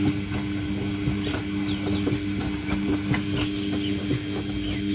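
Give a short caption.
Samsung WFR861 front-loading washing machine tumbling its foamy load during the wash: a steady motor hum with sloshing water and small clicks and knocks from the drum.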